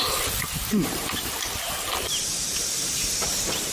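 Close-up eating sounds: scattered soft mouth clicks and smacks, with a short falling hum about a second in. A little past halfway a steady high hiss sets in.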